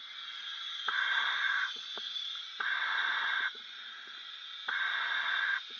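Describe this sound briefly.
A scuba diver breathing through a regulator.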